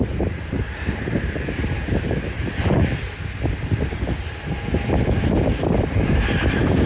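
Jet engines of a widebody airliner at takeoff power on departure, with uneven low buffeting from wind on the microphone.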